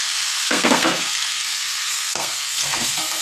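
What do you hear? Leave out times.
Ground garlic and green chilli paste sizzling in hot oil in a metal kadhai, a steady frying hiss, with the spatula scraping against the pan several times as it is stirred.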